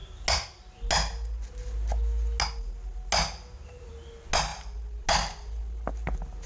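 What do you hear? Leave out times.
About a dozen sharp, uneven knocks of a metal rammer being driven down into a cardboard firecracker tube standing on a stone slab, tamping a clay plug into the base of a sreng dor rocket before the powder goes in.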